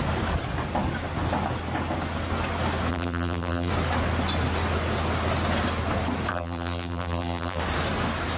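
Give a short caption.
Komatsu PC210 Avance excavator travelling on its steel crawler tracks: the diesel engine runs steadily under the clatter of the track links.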